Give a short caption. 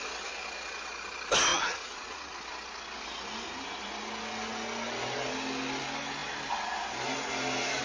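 Heavy road and wind rush from a moving vehicle.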